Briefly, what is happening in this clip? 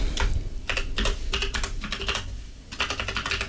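Computer keyboard typing.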